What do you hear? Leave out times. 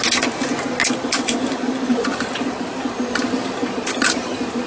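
Irregular light metallic clicks and taps of a hex key and threaded inserts against a plywood board as the inserts are screwed into their holes, over a steady low hum.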